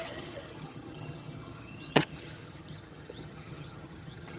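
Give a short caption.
Granular fertilizer pellets scattered by hand onto the soil of a plant pot: a few light clicks of pellets falling.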